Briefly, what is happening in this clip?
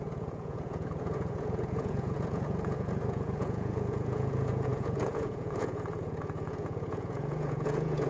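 Motorbike engine running while being ridden, its engine speed rising and falling several times, with a few short knocks.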